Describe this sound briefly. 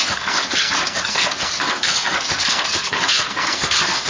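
Old Ruston Hornsby stationary diesel engine running steadily, with a rapid, even mechanical clatter.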